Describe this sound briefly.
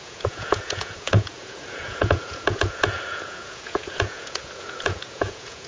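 Bengal kittens about two and a half weeks old suckling at their mother, with irregular wet clicks and smacks from their mouths and soft snuffling breaths between them.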